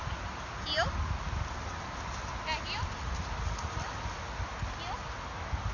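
A young dog whining in a few short, rising cries, over a steady low rumble of wind on the microphone.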